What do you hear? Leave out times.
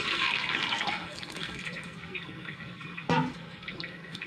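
Hands squeezing wet grated coconut to extract coconut milk, which splashes and trickles through a mesh strainer into a bowl.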